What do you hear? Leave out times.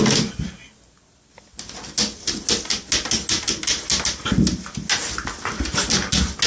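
A puppy's claws scratching and scrabbling on a plastic shower tray: two long spells of quick, sharp clicks.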